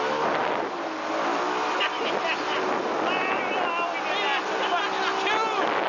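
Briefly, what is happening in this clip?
Riverboat engine running under way, its pitch rising and falling again and again as the throttle is worked through the shallows, over the rush of water along the hull.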